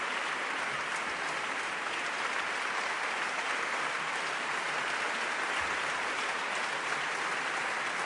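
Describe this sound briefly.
Concert audience applauding steadily.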